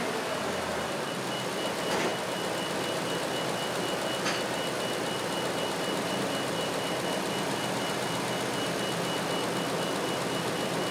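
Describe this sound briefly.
Car engine running under the open hood and revved during an alternator charging test.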